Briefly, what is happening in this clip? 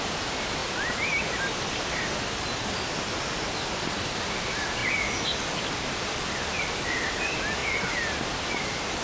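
Woodland ambience: scattered short bird chirps and calls over a steady background hiss.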